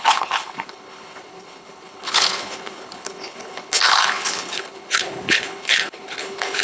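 Coarse black pepper being ground onto a raw pork roast: short runs of crunchy clicks from the grinder, broken by pauses and two brief rustles.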